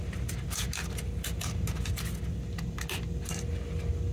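Small irregular clicks and scratches of a plastic grommet strip being stretched and worked onto a tennis racket frame, with one sharper click about three seconds in. A low steady hum runs underneath.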